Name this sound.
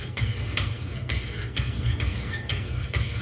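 knife sharpener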